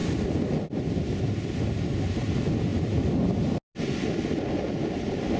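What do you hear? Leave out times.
Rough sea surf breaking on a sandy beach, with wind buffeting the microphone.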